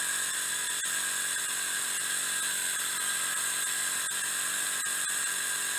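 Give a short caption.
Miniature three-cylinder steam engine running steadily under steam, giving a continuous high-pitched whine with a hiss.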